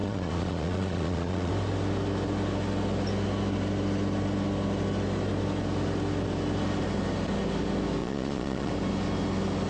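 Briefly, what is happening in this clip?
Stand-on commercial lawn mower's engine running steadily at a constant pitch while the mower is driven.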